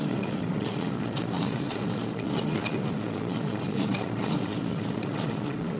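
Crushed Jolly Rancher hard-candy pieces faintly rattling and scraping against a ceramic bowl as a syrup-coated grape on a wooden skewer is rolled through them, with scattered small clicks.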